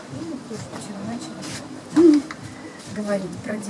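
Women's voices in casual conversation, with a short, louder rising-and-falling vocal exclamation about two seconds in.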